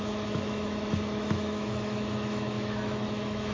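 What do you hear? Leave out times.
Steady electrical hum of a running Prismaflex CRRT machine, one low tone with several evenly spaced overtones, with a few faint clicks.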